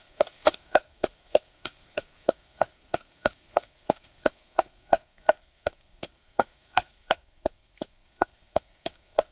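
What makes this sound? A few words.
mortar and pestle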